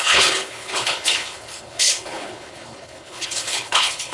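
Stiff brush dragged across wet plaster in short, irregular rasping strokes, combing a wood-grain texture into the wall surface, with a few light knocks in between.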